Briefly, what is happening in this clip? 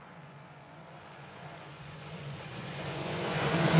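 A forest rally car approaching and passing at speed on a gravel stage.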